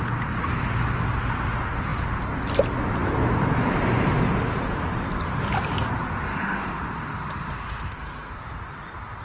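Water splashing and swirling as a hooked smallmouth bass thrashes at the surface beside a kayak, over a low rumble. It is loudest about halfway through and fades toward the end.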